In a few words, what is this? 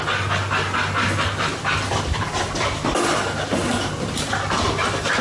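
dog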